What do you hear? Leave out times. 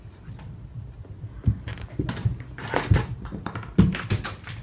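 A cat batting a nail file around on a wooden parquet floor: light taps, clicks and scrapes of the file and the cat's paws.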